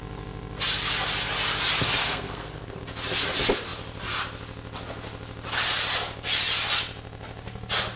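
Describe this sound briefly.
Large dyed sheets of fabric and paper being swung, flapped and crumpled by hand, rustling and swishing in about seven loud bursts, over a steady low hum.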